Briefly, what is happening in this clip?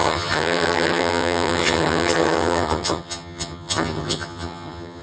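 Two Beyblade Burst tops, Mirage Fafnir and Choz-Achilles, launched with a sharp click into a plastic stadium and clashing.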